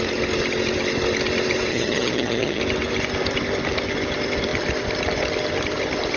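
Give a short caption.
Minsk motorcycle's single-cylinder two-stroke engine running under way, its pitch stepping up and down several times with short dips in between.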